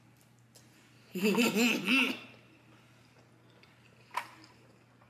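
A woman laughing once for about a second, about a second in, followed by a short click a few seconds later.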